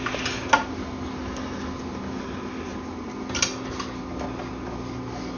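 Homemade head demagnetizer, a mains-powered coil, humming steadily while held close to the cassette deck's tape head. Two light clicks come as it knocks against the tape mechanism, one just under half a second in and one past the middle.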